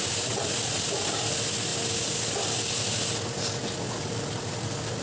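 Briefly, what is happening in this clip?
Tadka sizzling in hot oil in a small steel tempering pan (mustard seeds, cumin, garlic, dry chillies, hing and turmeric), stirred with a steel spoon that clinks against the pan a few times.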